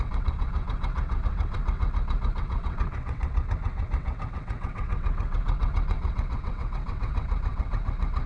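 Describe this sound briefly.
The inboard engine of a small wooden fishing boat running steadily under way, with a fast, even beat and a wash of sea and wind noise over it.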